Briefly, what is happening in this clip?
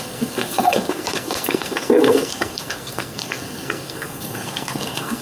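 Dog lapping milk from a ceramic plate.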